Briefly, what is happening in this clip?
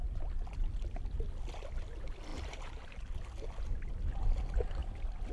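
Wind buffeting the microphone in a steady low rumble, with choppy lake water lapping at the shore.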